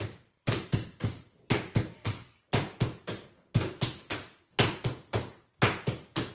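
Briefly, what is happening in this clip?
Wooden hand paddles beating cloth laid on a wooden table, in the old way of beating linen.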